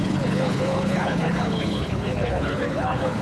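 Several people talking at once, overlapping and indistinct, over a low steady engine hum from road traffic that drops away about halfway through.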